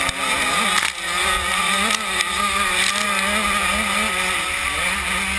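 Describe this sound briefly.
KTM 85's two-stroke engine, heard from a camera mounted on the bike, revving up and down as it is ridden hard around a motocross track.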